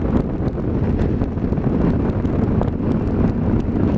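Heavy wind noise buffeting a helmet-mounted camera's microphone as a KTM 990 motorcycle is ridden at road speed, with the drone of its V-twin engine underneath.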